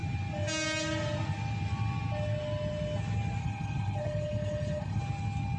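A train horn sounds once, briefly, about half a second in, over a steady low rumble. A tune of held notes at changing pitches plays throughout.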